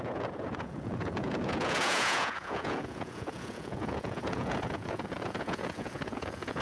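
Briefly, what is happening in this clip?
Motorcycle riding at speed.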